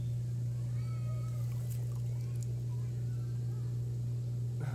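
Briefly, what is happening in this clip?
A steady low hum, unchanging, with faint wavering voice-like sounds in the background.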